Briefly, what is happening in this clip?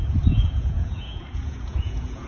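Beagle hound baying on a rabbit's trail.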